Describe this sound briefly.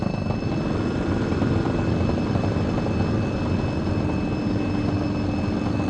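RC scale model warbird's engine running steadily at low throttle on the ground while it taxis, with a thin steady high whine over the low running sound.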